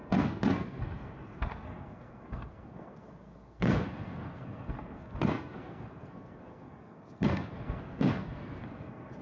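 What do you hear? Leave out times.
Aerial fireworks bursting overhead.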